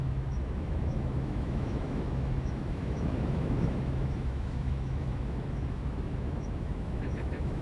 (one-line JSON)
{"title": "湖井頭, Lieyu Township - Birds singing and waves", "date": "2014-11-04 10:03:00", "description": "At the beach, Sound of the waves, Birds singing\nZoom H2n MS +XY", "latitude": "24.44", "longitude": "118.23", "timezone": "Asia/Shanghai"}